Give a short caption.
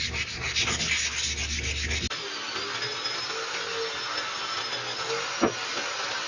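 Sandpaper rubbed by hand over a knife handle in quick strokes.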